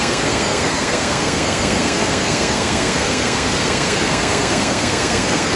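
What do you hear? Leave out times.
Rushing water of river rapids, a steady, even noise.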